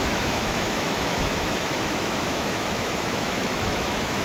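Very heavy rain pouring down, a steady dense hiss of water.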